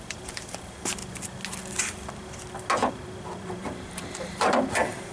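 Scattered light clicks and rattles of hands handling wires and plastic parts in a car's engine bay, with a few louder knocks about two and a half seconds in and near the end.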